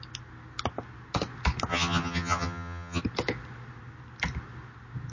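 Computer keyboard being typed on: an irregular run of key clicks starting about half a second in, a pause, then a couple more keystrokes near the end.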